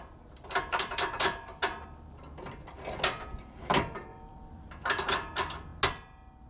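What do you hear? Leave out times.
Metal clanking, clicking and rattling of a utility trailer's jack post and hitch being worked by hand.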